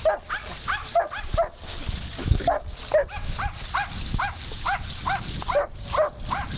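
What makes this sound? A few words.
dog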